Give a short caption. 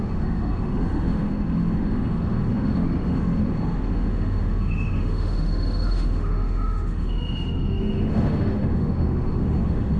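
TransJakarta city bus heard from inside the cabin while driving: a steady low engine hum whose pitch shifts up and down with speed, over road noise.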